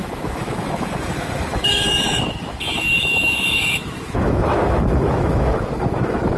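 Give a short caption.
Traffic noise and wind buffeting the microphone on a motorbike ride.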